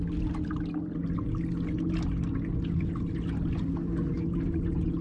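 Water trickling and splashing around a small fishing boat over a steady low hum, with a single knock about three seconds in.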